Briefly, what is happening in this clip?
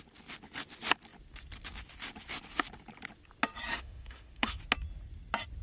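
Kitchen knife chopping an onion on a wooden cutting board: irregular sharp knocks of the blade on the wood, with stretches where the blade scrapes across the board.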